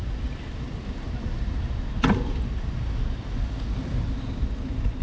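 Steady low rumble of wind and tyre noise from a moving bicycle, with one sharp click about two seconds in.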